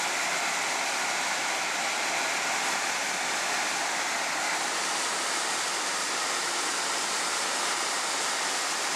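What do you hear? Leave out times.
Steam venting from a 600 MW power-plant boiler: a loud, steady hiss that holds unbroken throughout.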